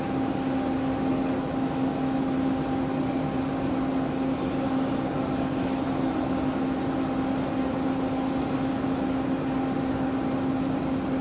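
Steady electrical hum with a constant low tone from a stationary JR West 287 series electric train standing at the platform, its onboard equipment running.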